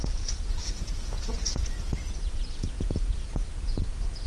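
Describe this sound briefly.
Chickens pecking at stony ground.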